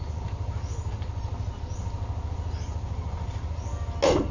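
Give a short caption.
Sharp metal clinks of a stainless steel pan lid against the pan.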